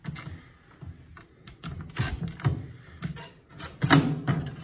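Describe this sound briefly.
Repeated sharp clicks and knocks of hard parts being handled and snapped into place, as the last piece of a wall-hung toilet installation is fitted.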